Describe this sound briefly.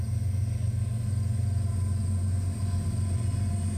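Diesel freight locomotive's air horn sounding the grade-crossing pattern: long, long, short.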